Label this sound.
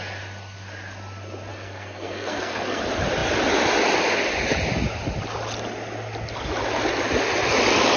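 sea waves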